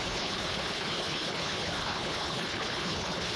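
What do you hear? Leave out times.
Mountain stream and small waterfall rushing over rocks.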